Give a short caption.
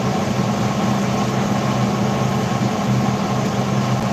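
Steady motor hum and whir of a running kitchen appliance, unchanging throughout.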